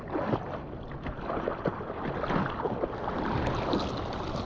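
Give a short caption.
Sea water splashing and rushing around a surfboard, with wind on the microphone.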